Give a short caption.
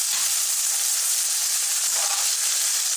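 A pan of sea cucumber (trepang) and vegetables frying with a steady, even sizzle.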